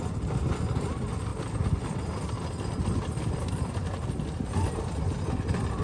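Single-bull cart with spoked wooden wheels rolling fast on a tarmac road: a continuous rattling rumble of the wheels, mixed with the running of a motorbike riding alongside.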